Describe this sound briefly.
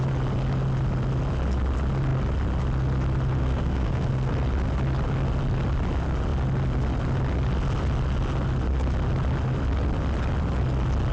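Yuneec Q500+ quadcopter's motors and propellers running steadily at hover, heard close from on board, loud with a low hum that wavers in and out under a wash of noise.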